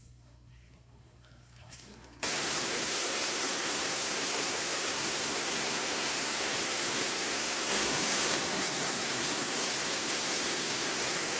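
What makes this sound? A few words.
hiss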